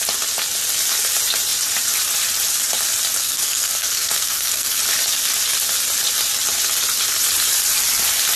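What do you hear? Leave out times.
Bacon sizzling on the hot steel top of a Blackstone 22-inch propane griddle.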